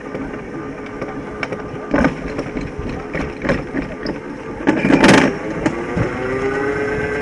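Alpine coaster sled on its steel rails: clicking and rattling as it is carried up the lift, a loud burst of noise about four and a half seconds in, then a steady wheel hum that slowly rises in pitch as the sled picks up speed downhill.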